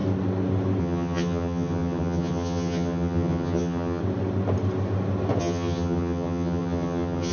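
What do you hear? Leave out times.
A steady mechanical hum runs throughout, with scattered light metallic clicks and clinks, typical of tools and small parts being handled during a repair.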